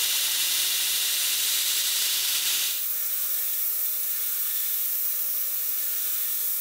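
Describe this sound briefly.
Belt grinder running with a steel knife blade held against the belt to grind the primary bevels, making a steady grinding hiss.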